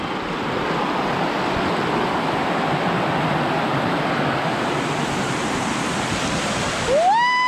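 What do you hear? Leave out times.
Steady rush of water pouring over a broad rock slide of a waterfall, with children's drawn-out shouts and whoops rising and falling several times.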